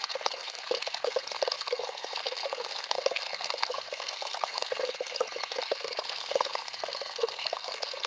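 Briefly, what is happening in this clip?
A continuous trickling, water-like sound, steady and without a break, made of many small crackles and with almost no low end.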